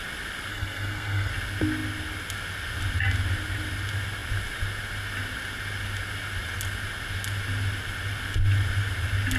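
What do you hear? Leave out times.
Muffled low rumble of water heard through a GoPro's waterproof housing on the seabed.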